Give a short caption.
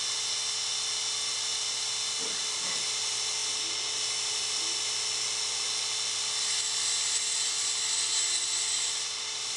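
High-speed electric grinding spindle of a miniature cam grinder running steadily with a constant whine while its wheel is being dressed with a diamond dresser. A brighter hiss.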